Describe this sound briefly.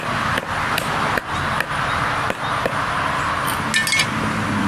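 Cleaver chopping through paddlefish on a round wooden cutting board.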